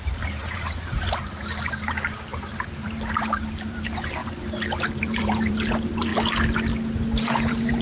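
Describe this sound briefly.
Small ripples lapping gently at a sandy lake shore, with many faint little splashes and trickles.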